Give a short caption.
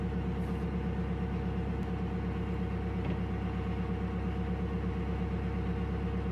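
A narrowboat's diesel engine running steadily while under way, a constant low note with a fast even beat.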